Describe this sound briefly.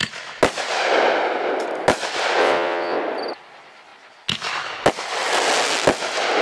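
Caliber Big 1's consumer artillery shells fired one after another.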